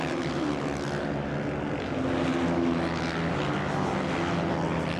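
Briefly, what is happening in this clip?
Several motocross dirt bikes racing on the track, their engines revving up and down and overlapping as they accelerate through the jumps and turns.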